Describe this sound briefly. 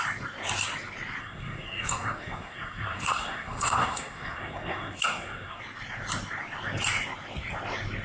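Computer mouse buttons clicking, about ten faint, sharp clicks at irregular intervals, a few of them in quick pairs, over a low hiss.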